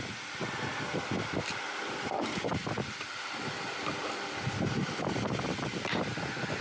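Irregular light knocks and taps of hand tools and a timber beam being handled on a wooden workbench, over a steady background noise.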